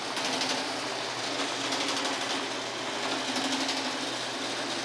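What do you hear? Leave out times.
A homemade power hammer, driven through a cut-down vehicle differential, running continuously. Its dies hammer rapidly on a sheet-metal piece being shaped into a dish, over the steady hum of the drive.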